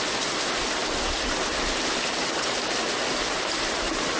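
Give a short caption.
Steady rain ambience: a continuous, even hiss of falling rain with no pauses.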